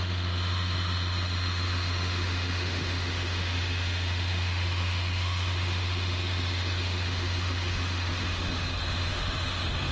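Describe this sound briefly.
Dual action polisher with a foam pad running at a raised speed setting, buffing finishing polish into boat gelcoat: a steady electric-motor hum whose higher tones waver slightly in pitch.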